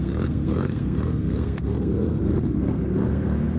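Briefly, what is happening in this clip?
ATV engine running under varying throttle, its pitch rising and falling as the quad works through mud and tall reeds.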